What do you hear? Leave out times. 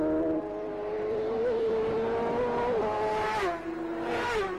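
Racing motorcycles passing close at speed one after another. The engine note jumps up and down in steps as the riders change gear, with a brief rush of noise as each bike goes by.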